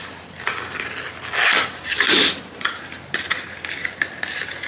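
Small cardboard gift box being handled and pried open with the fingers: scattered light clicks and rustles, with two louder tearing noises near the middle, the first the loudest.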